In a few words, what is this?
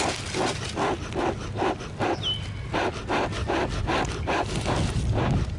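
bellows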